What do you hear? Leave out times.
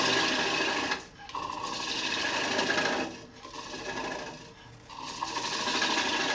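A gouge cutting a spinning wooden bowl on an electric lathe.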